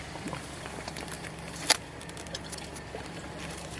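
Boat engine idling with a steady low hum, under scattered clicks and knocks from a mesh chum bag and its tie being handled. The sharpest click comes about two seconds in.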